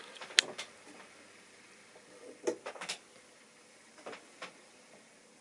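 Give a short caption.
Tri-ang OO-gauge model train (a class 47 diesel locomotive pulling coaches) running on its track: irregular sharp clicks and knocks as the wheels cross rail joints and points, with stretches of a steadier whirring hum from the running train.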